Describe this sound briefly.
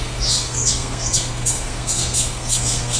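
Saffron finches (canário-da-terra), a female feeding her chicks, chirping in a cage: a dense, unbroken run of short high chirps.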